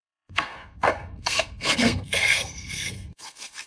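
A series of rasping strokes of a hand tool across wood, like sawing or filing. The strokes start about half a second in and are louder for the first few seconds. After that they turn fainter and come closer together.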